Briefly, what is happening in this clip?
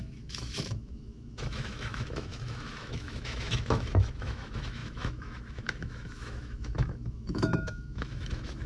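Vegetables (tomatoes, chilies and herbs) set down by hand onto a ceramic plate: irregular light knocks, clinks and scrapes.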